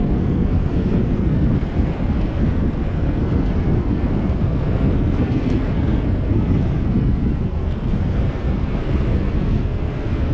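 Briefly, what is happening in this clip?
Loud, steady wind buffeting on an action camera's microphone as a bicycle coasts fast downhill, a low, unbroken rumble.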